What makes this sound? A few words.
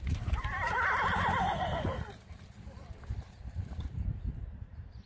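horse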